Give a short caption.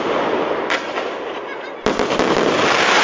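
Multi-calibre fireworks cake firing.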